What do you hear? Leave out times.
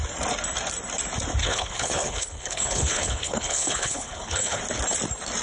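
A spiked roller pickup tool rolling over a concrete path, picking up small metal pieces and tipping them into its wire basket.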